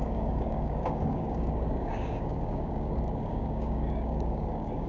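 Fishing charter boat's engine running steadily, a low, even hum with no change in pace.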